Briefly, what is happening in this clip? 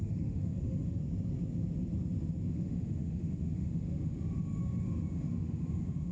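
Jet airliner's engines and rushing air, heard from inside the cabin during the climb after takeoff: a loud, steady, deep rumble with a faint steady whine above it.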